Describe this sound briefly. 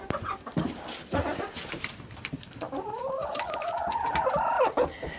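Red Shaver laying hens clucking.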